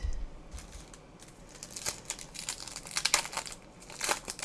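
Foil trading-card pack wrapper crinkling and tearing as it is opened: a run of sharp crackles, densest about two and four seconds in. A dull low thump comes about half a second in.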